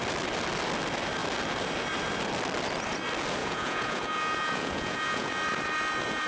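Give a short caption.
Boat motor throttling up.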